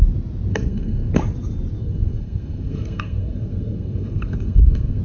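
Scattered light clicks and taps from small plastic and metal pieces and a spatula being handled over a glass dish of slime, with a dull thump about four and a half seconds in.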